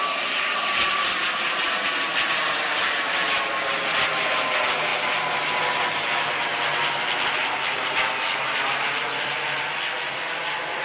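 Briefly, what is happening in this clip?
Diesel train approaching slowly through the yard.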